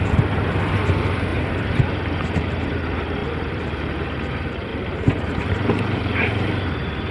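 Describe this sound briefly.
Bajaj Pulsar RS200's single-cylinder engine running steadily at low speed, with road noise and a couple of short sharp knocks.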